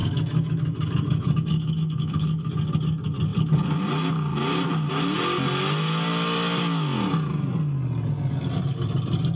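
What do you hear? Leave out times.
1972 Volkswagen Super Beetle's air-cooled flat-four engine idling.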